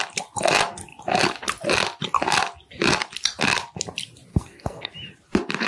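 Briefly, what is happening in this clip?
Close-miked chewing of raw warty sea squirt (Styela plicata), its tough skin crunching in quick, irregular crunches.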